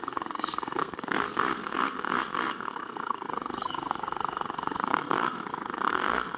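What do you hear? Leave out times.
Toyan FS-L200 two-cylinder four-stroke nitro model engine running in an RC crawler, its pitch rising and falling as the throttle is worked over rocks.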